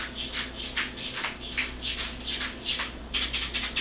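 Pepper mill grinding: a run of quick rasping crunches, about three or four a second, speeding into a fast flurry near the end.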